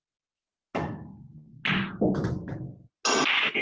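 Pool break shot. The cue ball cracks into the rack about a second in, and the balls knock against each other and the cushions over the next couple of seconds, with a louder clattering burst near the end. It is a dry break: no ball is pocketed.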